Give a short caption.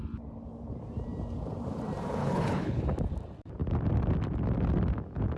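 Off-road side-by-side engine running as it drives over dirt and gravel, with wind on the microphone, in several cut-together stretches.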